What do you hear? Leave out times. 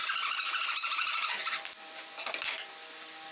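Wooden frame saw cutting through a stack of thin wooden boards.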